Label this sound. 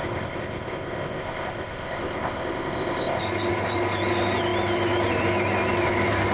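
lathe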